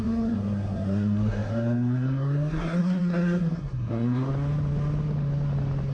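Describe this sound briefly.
Volvo drift car's engine heard from inside the open, windowless cabin, revving up and down as the car is driven sideways through the corners.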